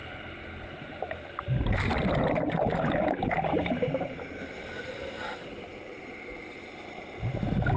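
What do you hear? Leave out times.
Scuba regulator breathing underwater.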